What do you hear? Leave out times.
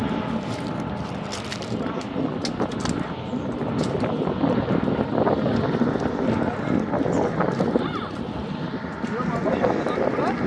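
Wind buffeting the microphone in a steady low rush, with scattered small cracks and scrapes from the twigs and branches of a bare tree as a man climbs through it.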